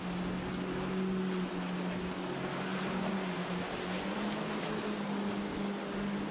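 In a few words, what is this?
outboard motor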